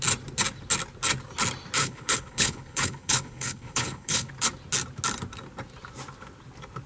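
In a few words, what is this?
ratchet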